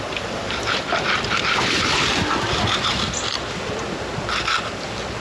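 Fillet knife slicing through a snapper fillet and scraping on a concrete cleaning table: short, irregular scrapes and clicks, thickest in the first half, with a couple of sharp taps later.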